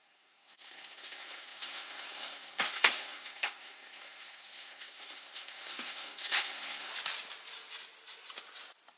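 Rustling and handling noise with scattered clicks and knocks as someone moves at the cabin door and a dog comes in from the snow; the loudest clicks fall about three seconds in and again about six and a half seconds in, and the sound cuts off suddenly near the end.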